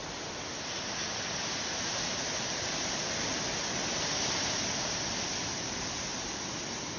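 Large ocean waves breaking on a rocky shore: a steady rush of surf that swells to a peak about halfway through, then eases a little.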